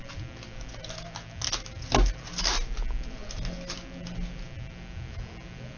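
A foil 2023 Topps Series 1 baseball card pack being torn open, its wrapper crinkling in a cluster of short crackling bursts about two seconds in, followed by quieter handling of the cards.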